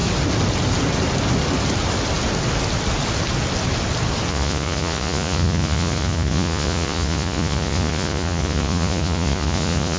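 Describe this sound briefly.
Steady rain with thunder.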